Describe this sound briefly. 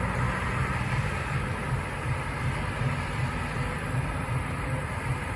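Road traffic: a steady low rumble of passing cars and tyres.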